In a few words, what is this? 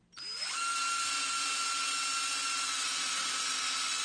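drill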